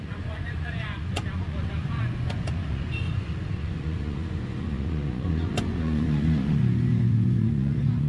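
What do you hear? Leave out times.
Motor vehicle engines running nearby, swelling louder several times as vehicles pass.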